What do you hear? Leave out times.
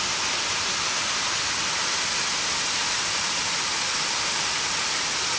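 Small multi-strand waterfall pouring over a rock ledge into a pool: a steady, unbroken hiss and rush of falling, splashing water.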